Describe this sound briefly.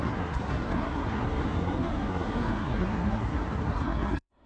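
Steady road traffic noise from nearby streets.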